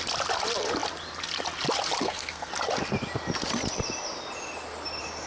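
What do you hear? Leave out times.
Irregular splashing and sloshing of river water from a hooked brown trout being played, mixed with knocks and rubbing from a handheld tablet being moved about.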